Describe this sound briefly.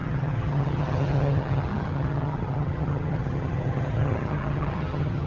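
A car driving on city roads.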